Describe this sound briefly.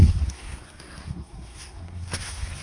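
Footsteps crunching and rustling through dry leaf litter on a woodland floor, several people walking.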